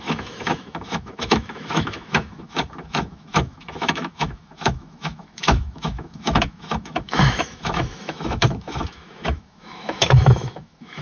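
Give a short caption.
Hand ratchet with a socket extension clicking rapidly in quick runs as bolts are backed out of a car's lower dash panel.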